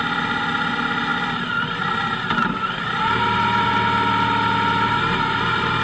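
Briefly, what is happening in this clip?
Motorcycle engine running steadily while riding.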